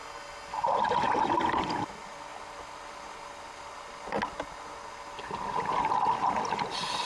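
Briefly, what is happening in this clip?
Scuba diver's regulator underwater.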